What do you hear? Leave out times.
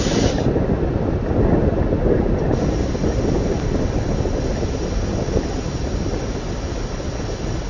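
Distant low rumble of a Falcon 9 first stage's nine Merlin engines in flight, steady and slowly fading.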